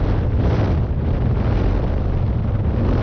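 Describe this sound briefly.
Senior Telemaster model airplane's engine running at takeoff power, heard from a camera on the airframe as a loud, rough, steady drone mixed with wind buffeting on the microphone.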